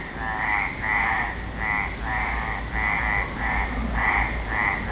El Risco, Agaete, Las Palmas, Spain - frogs at night
evening frogs before the storm
27 February 2018, ~19:00